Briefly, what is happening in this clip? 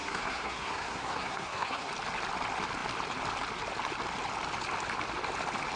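Small stream spilling over a fallen log into a frothy pool below: a steady, even rush and splash of running water.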